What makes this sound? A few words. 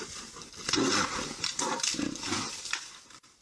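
bear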